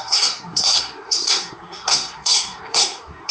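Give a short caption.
A person eating spaghetti close to the microphone.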